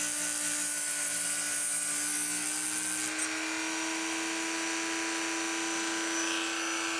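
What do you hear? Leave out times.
Handheld rotary tool with a small abrasive cut-off disc running at speed, grinding a groove into a thin porcelain flower stem for a wire armature. A steady motor whine with a gritty high hiss from the disc cutting the porcelain.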